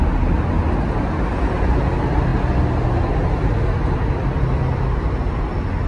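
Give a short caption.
Steady low rumble of distant city traffic, with a faint hum underneath and no distinct events.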